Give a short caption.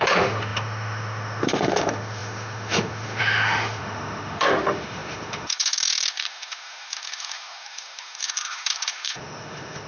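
Hand tools clanking and knocking on steel front-suspension parts of a 1976 GMC motorhome while a control arm bolt is worked loose: sharp metal knocks.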